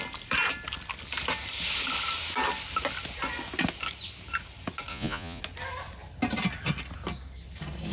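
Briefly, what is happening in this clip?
A metal spatula knocking and scraping in a wok of simmering, sizzling sauce with giant river prawns in it, with a few sharp clanks.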